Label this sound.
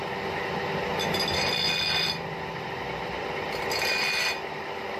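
grinding wheel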